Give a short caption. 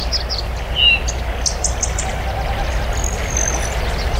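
Birds chirping, with many short calls and chirps, over a steady low rumble of outdoor ambience.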